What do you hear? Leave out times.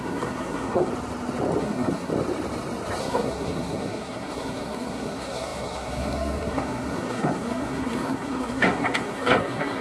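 Priestman Bogmaster tracked excavator's diesel engine running and working its hydraulics while digging wet peat.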